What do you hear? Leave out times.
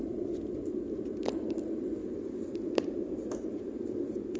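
Steady road and engine hum heard inside a moving car's cabin at highway speed, with a few light clicks.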